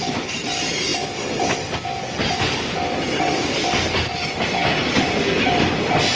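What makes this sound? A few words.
freight train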